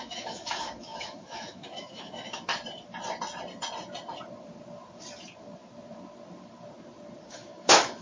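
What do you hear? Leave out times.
Kitchen clatter of pots, containers and utensils.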